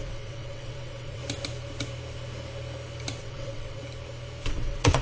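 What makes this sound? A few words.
keyboard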